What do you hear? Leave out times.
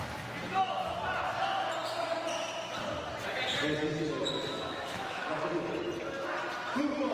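Live basketball play in a gym: a ball bouncing on the hardwood-style court amid players' voices calling out, with the echo of a large hall.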